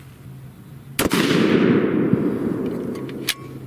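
A single shot from a custom 7mm PRC bolt-action rifle with a muzzle brake: one sharp crack about a second in, echoing away over about two seconds. About two seconds after the shot there is a short sharp click as the bolt is worked. On this hot H1000 load the bolt lift is stiff and 'clicking', a pressure sign.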